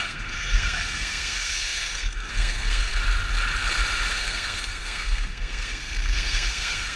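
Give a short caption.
Skis carving turns on groomed snow.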